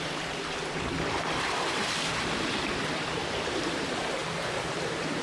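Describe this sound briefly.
Pool water splashing from a swimmer's backstroke arm strokes.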